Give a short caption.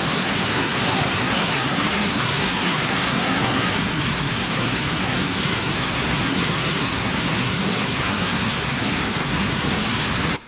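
High water pouring over a dam spillway and down through rapids: a steady, dense rushing of water.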